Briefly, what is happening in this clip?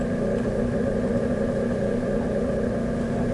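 A steady mechanical drone with several constant tones, unchanging throughout.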